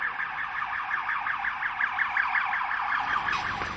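Police siren in a fast yelp, a rapid repeated up-and-down sweep, dying away near the end.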